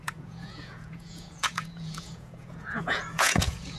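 A giant taro corm (mankochu) being cut on a boti blade: a few sharp crunching clicks as the blade bites into the fibrous skin, then, about three and a half seconds in, a louder crunch and a heavy thud as the corm is cut through.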